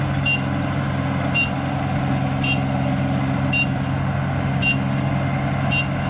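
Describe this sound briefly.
ISEKI rice combine harvester running steadily as it harvests.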